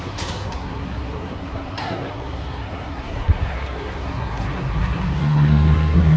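Street noise with a few sharp clicks, then a motor vehicle's engine hum that grows louder over the last two seconds.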